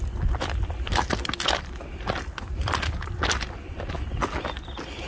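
Footsteps on a loose, stony gravel path, an irregular run of steps about two a second.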